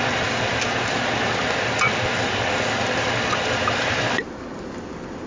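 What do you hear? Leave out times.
Egg sizzling in a non-stick frying pan as an omelette-wrapped kimbap roll is turned with a wooden spatula.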